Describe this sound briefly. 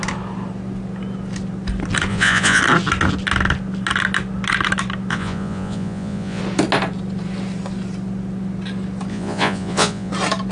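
Hand disassembly of a laptop: its screws and thin metal shield plates clicking and clinking at scattered moments.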